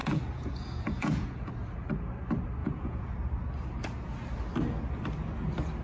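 Plastic cowl-panel retaining clips being popped loose by hand: about half a dozen sharp clicks and snaps, the loudest about a second in, over a steady low hum.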